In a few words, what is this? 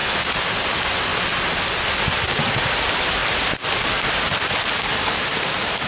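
graupel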